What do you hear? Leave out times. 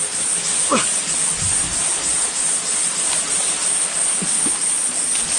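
Steady chorus of forest insects, a high buzzing that pulses evenly, with a few scuffs and knocks over it.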